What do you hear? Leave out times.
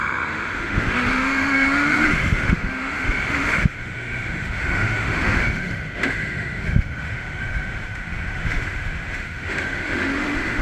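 Kawasaki KX250F motocross bike's single-cylinder four-stroke engine heard from on board, revving up and falling off again and again as the rider works the throttle and gears around the dirt track, with a few sharp knocks along the way.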